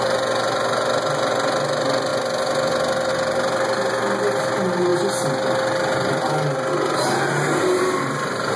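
35mm film projector running with film threaded through it: a steady mechanical running noise with a constant hum.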